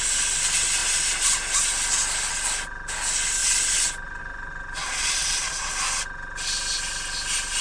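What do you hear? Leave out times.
Gravity-feed airbrush spraying paint: a steady hiss of air cut off and restarted about a dozen times in short breaks as the trigger is released and pressed again. A steady thin tone and a low hum run underneath.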